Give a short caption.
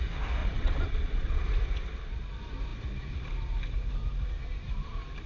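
Jeep Wrangler crawling slowly over a rough off-road trail, heard from inside the cab: a steady low rumble of engine and drivetrain.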